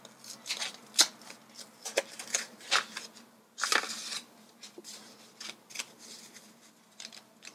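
Paper tags rustling and sliding against each other as they are pulled out of a thin translucent envelope and handled, in a series of short, faint rustles, the strongest in the first half.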